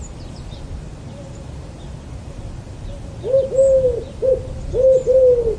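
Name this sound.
bird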